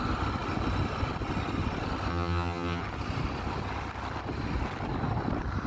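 Motorcycle engine running while riding, under a steady, dense rush of wind and road noise.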